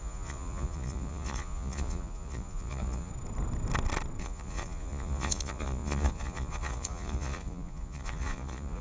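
Wind rumbling on the microphone of a camera riding on a moving bicycle, with quick rattles and clicks as the bike goes over the road surface, amid car traffic. A thin steady high whine sits under it all.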